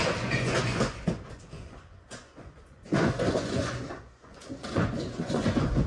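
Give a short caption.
A large steel-faced sandwich wall panel being dragged, scraped and set down flat on a dirt floor, with metallic clattering and knocks in three bouts.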